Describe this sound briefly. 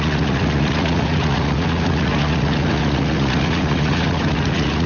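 Ilyushin Il-14T's Shvetsov ASh-82T fourteen-cylinder radial piston engine running steadily on the ground with its propeller turning, during an engine run-up.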